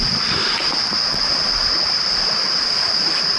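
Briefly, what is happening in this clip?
Insects trilling in one steady, unbroken high-pitched tone.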